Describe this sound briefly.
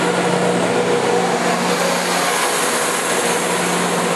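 CrossCountry Voyager diesel multiple unit running past along the platform. Its underfloor diesel engines hum steadily over wheel and rail noise, the engine tones shifting as successive cars go by.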